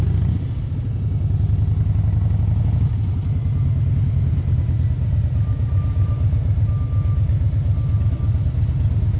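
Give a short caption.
Harley-Davidson V-twin motorcycle engine running under way, heard from the rider's position.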